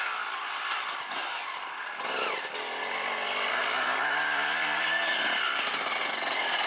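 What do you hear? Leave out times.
Motocross dirt bike engine revving as the bike rides along, its pitch rising and falling.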